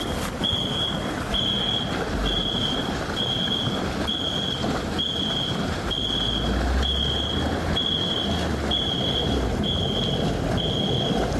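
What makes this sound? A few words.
whistle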